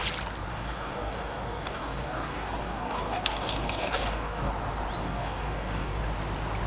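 A hooked asp splashing at the water surface as it is played on a fly rod: a burst of splashing right at the start, then more splashing with some sharp clicks about three and a half seconds in.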